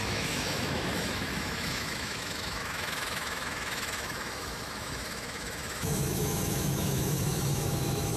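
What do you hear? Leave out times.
Turboprop engines of a DHC-8 Q300 (Dash 8) running as it taxis.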